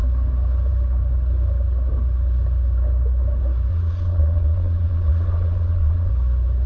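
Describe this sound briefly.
Motorboat under way, its engine running steadily with a deep, unbroken rumble and water rushing along the hull.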